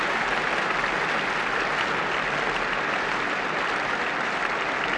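Theatre audience applauding steadily, a dense, unbroken ovation for the ballerina.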